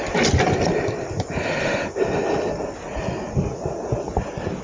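Heavy, effortful breathing of a person labouring on foot, with scattered small clicks and knocks.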